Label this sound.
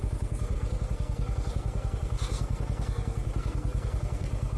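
motorcycle engine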